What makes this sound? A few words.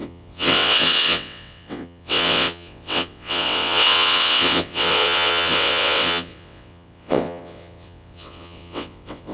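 cordless drill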